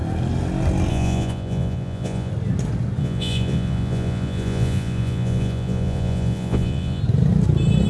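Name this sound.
spatula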